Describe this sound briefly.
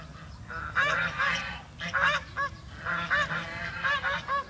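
A small flock of white domestic geese honking: short calls, many of them overlapping, repeated over and over.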